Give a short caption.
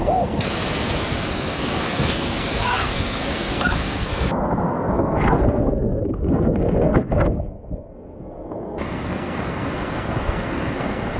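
Rushing whitewater churning and splashing around a kayak, heard close up with spray and wind buffeting the microphone.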